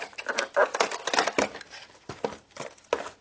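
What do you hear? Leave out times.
Cardboard trading-card mini boxes being handled and cut open with a knife: irregular scrapes, taps and crinkling and tearing of the wrapping.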